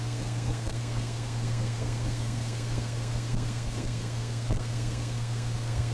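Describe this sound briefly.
50 HP Mercury CommandThrust four-stroke outboard running steadily with the boat underway at speed, mixed with wind rush on the microphone. Occasional sharp thumps come as the hull hits the chop.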